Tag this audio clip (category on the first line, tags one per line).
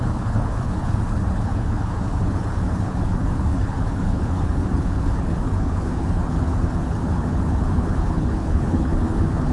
Soundscapes > Nature
sound-installation
raspberry-pi
modified-soundscape
nature
data-to-sound
weather-data
natural-soundscape
artistic-intervention
phenological-recording
alice-holt-forest
field-recording
soundscape
Dendrophone